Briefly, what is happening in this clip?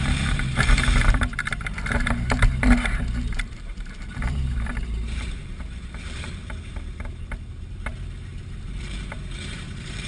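Lifted 4x4's engine crawling at low speed over rock, its revs rising and falling in several pushes, with tyres grinding and crunching on loose rock.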